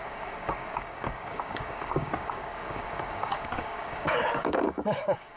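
Small clicks and taps of a screwdriver and cables being worked at wiring terminals, with a louder burst of clattering and knocking about four seconds in.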